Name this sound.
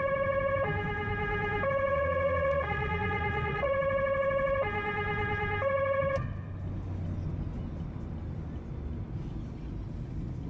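siren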